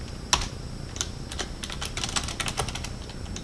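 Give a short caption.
Typing on a computer keyboard: short irregular bursts of keystrokes with brief pauses between them, as code is entered.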